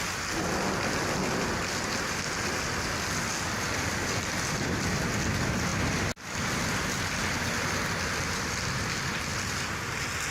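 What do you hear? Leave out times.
Steady rain falling.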